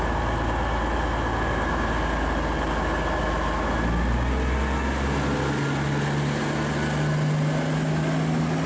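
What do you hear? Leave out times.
V/Line VLocity diesel multiple unit idling at the platform.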